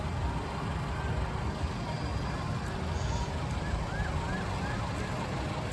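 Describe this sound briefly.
Outdoor ambience: a steady low rumble.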